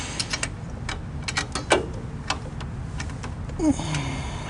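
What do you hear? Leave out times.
Irregular metallic clicks and knocks from a 10 mm ratchet and hands working the bolts of a diesel generator's oil filter cover.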